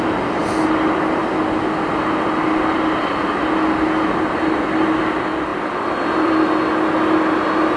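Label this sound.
jet engine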